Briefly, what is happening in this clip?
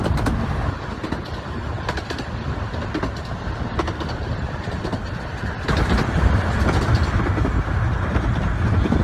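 A 15-inch gauge steam train running, heard from a carriage.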